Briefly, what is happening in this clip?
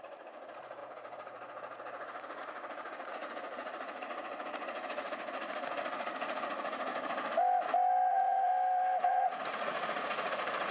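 LNER A4 Pacific steam locomotive running towards the listener with its train, getting steadily louder as it approaches.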